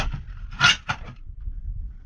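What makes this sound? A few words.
shovel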